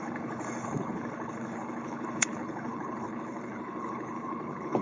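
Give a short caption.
Motorboat engine running steadily at low speed, with a few sharp knocks.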